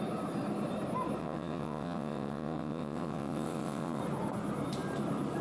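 Steady rumble of a passenger train running along the rails as it moves away, hauled by a CC 201 diesel-electric locomotive.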